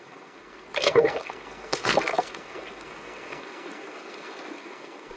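Running stream water, a steady rushing, with two louder sudden sounds about one and two seconds in.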